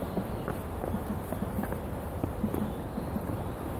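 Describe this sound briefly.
Outdoor garden ambience: soft, irregular footsteps of someone walking on a dirt path.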